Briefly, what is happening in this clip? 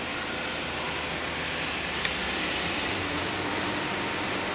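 Steady hum and hiss of a standing JR West 321 series electric train's onboard equipment and air conditioning.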